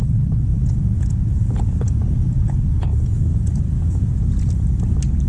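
Steady low wind rumble buffeting the camera microphone, with light, irregular clicks throughout.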